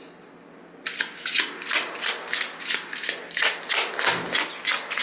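A deck of reading cards being shuffled by hand: after about a second of quiet, a quick run of papery card slaps, roughly three or four a second.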